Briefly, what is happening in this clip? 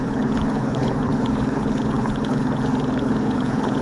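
Bass boat's outboard motor running at idle speed with a steady hum.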